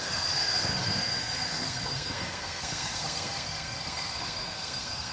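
Pennsylvania Railroad 643, a 0-6-0 steam locomotive, working away along the track, its exhaust and running noise fading as it pulls off, with a thin steady high tone over it.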